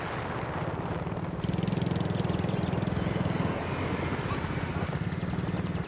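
Small step-through motorcycle's engine running steadily as it is ridden along. It gets louder about one and a half seconds in and drops away near the end.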